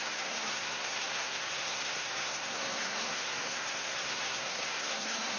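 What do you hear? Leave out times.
Kubota half-track tractor's diesel engine running steadily under load, towing a round baler that is picking up rice straw. The baler's pickup and rollers are running.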